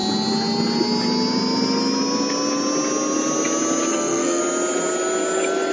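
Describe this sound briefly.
Small vibrating motor inside an aluminium project box giving a faint hum made of several tones, their pitch rising slowly and steadily.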